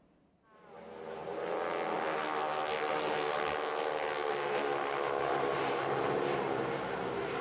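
Six single-engine propeller airplanes flying overhead in close formation: a loud, droning engine note that comes in about half a second in, after a faint wind hiss, swells and holds steady.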